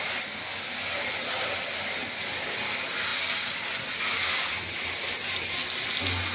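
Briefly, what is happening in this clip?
Handheld shower head spraying warm water over a Labrador retriever's coat and into a bathtub, a steady hiss of running spray.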